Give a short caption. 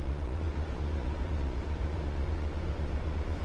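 Heavy-duty diesel dump truck engine running, a deep steady rumble.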